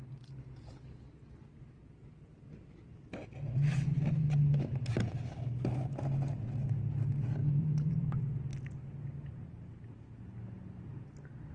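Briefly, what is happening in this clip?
A person chewing a soft cookie close to the microphone. Low, muffled chewing comes and goes in stretches, with scattered small clicks.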